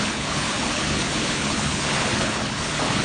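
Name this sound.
plastic crusher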